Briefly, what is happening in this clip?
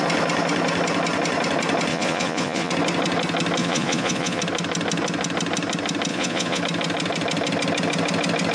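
Large home-built Stirling hot-air engine running, its linkage knocking sharply in a regular beat over a steady mechanical clatter.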